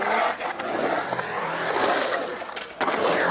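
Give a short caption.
Skateboard wheels rolling on the concrete of a skate bowl, a continuous rolling noise that swells and sweeps as the board carves up and down the walls.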